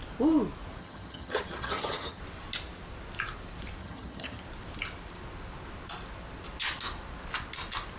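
Close-up eating sounds from a seafood boil eaten by hand. A wet crackle about one and a half seconds in as the seafood is handled in sauce, then a run of sharp wet clicks and lip smacks while chewing near the end.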